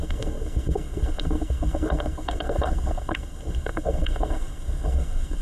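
Underwater sound heard through an action camera's waterproof housing: a low rumble of moving water with scattered sharp clicks and crackles, the loudest a single click nearly three and a half seconds in.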